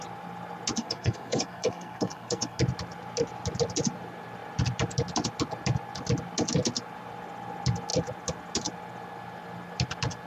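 Typing on a Gateway laptop keyboard: irregular runs of soft key clicks, with a couple of short pauses in the second half.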